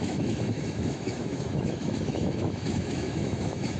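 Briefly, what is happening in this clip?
A ZSSK class 361 electric locomotive passes close by hauling a passenger train.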